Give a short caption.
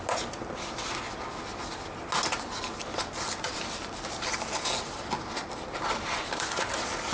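Handling of a small paperboard retail box.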